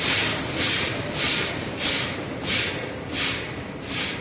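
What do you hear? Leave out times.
Rice grains pouring through the stainless-steel hoppers of a packing machine: a hiss over the machine's steady hum.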